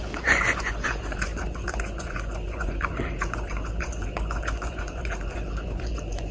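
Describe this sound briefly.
A dog chewing, a faint steady run of quick mouth clicks and smacks.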